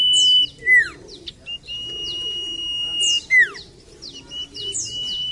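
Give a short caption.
A songbird singing.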